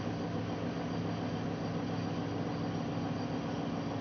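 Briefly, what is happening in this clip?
Reedrill SK25 blasthole drill rig's diesel engine running steadily.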